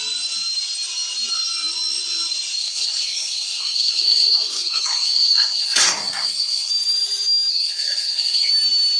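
Angle grinder with a wire brush wheel running against a rusty steel pipe, stripping the rust: a steady high whine with a scraping hiss. About five and a half seconds in there is one sudden loud knock.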